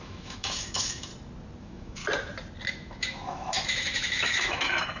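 Metal screw-band lid of a glass mason jar being unscrewed and set aside: a string of small metallic clicks and knocks, with a scraping rattle about four seconds in.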